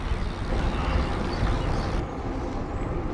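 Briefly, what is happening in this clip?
Riding an e-bike along a paved trail: wind rumbling on the camera microphone over steady tyre noise.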